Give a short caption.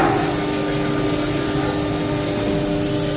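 A CNC wood router's axis drive motors whining in steady tones as the gantry is jogged along by the handwheel.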